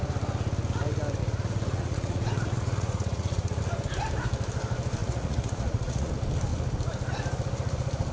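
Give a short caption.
A motorcycle engine running steadily close by, with occasional shouts from people around the racing bullock carts.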